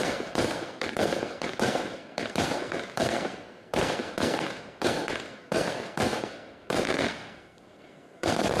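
Multi-shot firework cake firing gold-rain shots with white-flash breaks: sharp bangs about two to three a second, each fading quickly. After a short pause near the end comes a dense burst of rapid shots.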